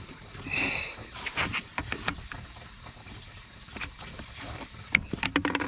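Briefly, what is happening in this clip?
Plastic push-fit pipe and fittings being handled and pushed together: low rustling and scattered clicks and knocks.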